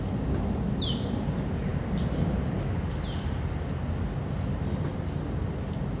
Soundscapes > Nature
Neighbourhood ambient
Neigbourhood Ambient with cars,motorcycles,birds chirping, Recorded using zoom f6 And Bp 4025 mic from audio technica
background, ambience, background-sound, ambient, ambiance, soundscape, atmosphere, general-noise